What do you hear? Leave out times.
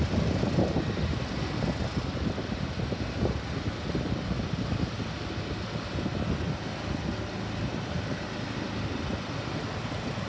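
Small engine running steadily, the power unit of a trailer-mounted pump puller as it feeds flexible drop hose down a well.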